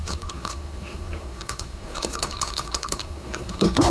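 Irregular light clicks and taps from a small plastic candy package being handled, then a louder burst of rustling and clatter near the end.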